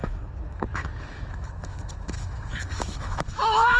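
A single sharp crack of a cricket bat striking the ball a little before the end, after a few lighter knocks, over a steady low rumble of wind on the helmet camera's microphone.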